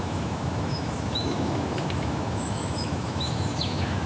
Rixensart, Belgique - Winter into the forest
During the winter, there's very few sounds in the Belgian forest. Birds are dumb. Here, we can hear a brave Great tit, a courageous Common chaffinch and some distant clay pigeon shooting. Nothing else, it's noiseless, but spring is coming up.